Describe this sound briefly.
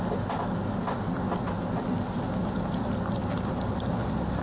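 Several Syrian hamsters nibbling from a shared pile of food on newspaper: scattered small chewing clicks and paper rustles over a steady low hum.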